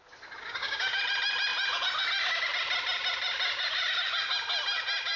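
A dense chorus of poultry calling, with many clucks and calls overlapping. It fades in over about a second and fades out near the end.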